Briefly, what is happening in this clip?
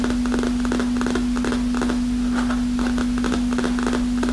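Long natural fingernails tapping on a black leather armrest cushion: many quick, light clicks in irregular runs, over a steady low hum.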